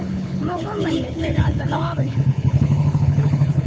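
A motorcycle engine running as it passes close by, its steady hum growing louder through the second half.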